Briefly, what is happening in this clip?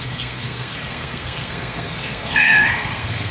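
Birds chirping in short, repeated calls over a steady high hiss.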